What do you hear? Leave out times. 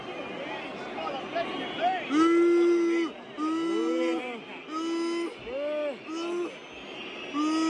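Football crowd singing a chant.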